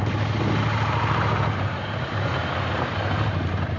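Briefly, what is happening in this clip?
Ducati Scrambler's air-cooled L-twin engine running steadily while riding a rough dirt track.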